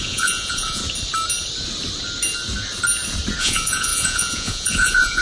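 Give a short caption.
Bells on a pair of ploughing bullocks clinking in an uneven rhythm as the animals walk, over a steady high hiss.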